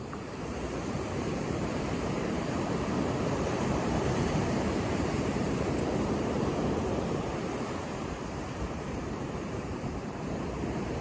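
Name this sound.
ocean waves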